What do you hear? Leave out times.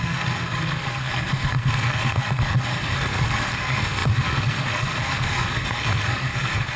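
Kawasaki ZX10R inline-four sport bike engine running at a steady freeway cruise, its note rising briefly a couple of times, with steady wind and road noise.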